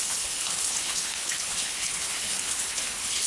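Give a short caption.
Water dripping and pattering after rain: many scattered drops ticking onto leaves and surfaces over a steady soft hiss.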